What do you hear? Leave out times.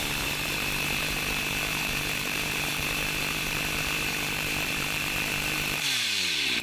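Mitsubishi TL20 20cc two-stroke brush cutter engine idling.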